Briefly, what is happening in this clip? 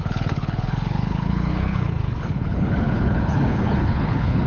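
Motorcycle engine running steadily at low road speed, its exhaust beat heard from the rider's seat.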